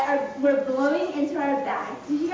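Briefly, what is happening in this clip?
Speech: a female voice talking throughout.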